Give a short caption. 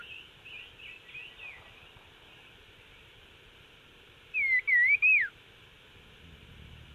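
A bird calling.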